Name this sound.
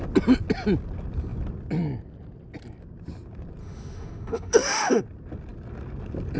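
human voice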